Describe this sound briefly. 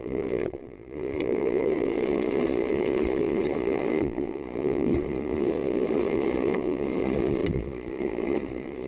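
Whitewater rapids rushing and splashing around a kayak as it is paddled downriver. The steady rushing noise dips out briefly a few times.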